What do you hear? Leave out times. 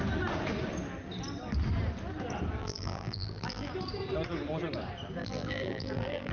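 A basketball bouncing on a wooden gym floor amid steady chatter from players and onlookers, echoing in a large hall, with several short knocks and high squeaks scattered through.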